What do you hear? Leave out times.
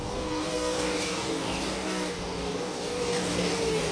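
Pack of 305 sprint cars' V8 engines running at race speed on a dirt oval.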